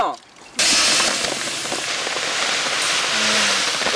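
Food sizzling in a large pan of hot oil: a loud, steady hiss that begins about a second in, after a sung phrase breaks off.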